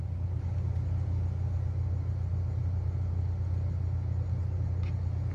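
A steady low rumble or hum, with a faint hiss above it and a small click near the end.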